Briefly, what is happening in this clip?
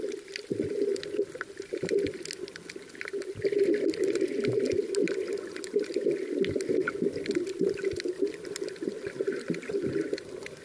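Muffled underwater noise heard through a camera's waterproof housing: a steady, swelling and fading low wash of moving water, with scattered faint clicks and crackles.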